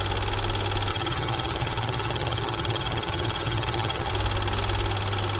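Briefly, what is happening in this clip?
Super 8 film projector running: a steady motor hum and mechanical whir with hiss, unchanging throughout.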